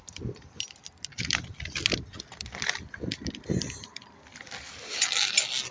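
A bicycle rattling as it rolls over pavement: many small irregular clicks and knocks with low thumps. A burst of hiss comes about four and a half seconds in and lasts a second or so.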